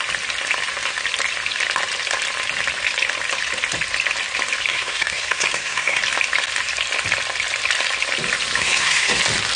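Quartered tomatillos and red jalapeños frying in oil in a pot: a steady sizzle with fine crackling pops, growing louder about eight seconds in.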